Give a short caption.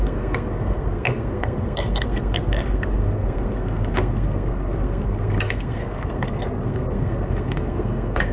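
Small metal clicks and taps from a valve spring compressor and a valve spring and retainer on an antique Briggs & Stratton engine, as the spring is compressed to free the valve's little retaining pin.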